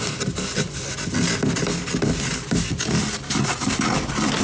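Irregular scratching, tapping and scraping, as of something moving about inside a wall.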